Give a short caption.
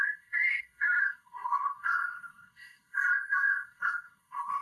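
A person whistling a tune.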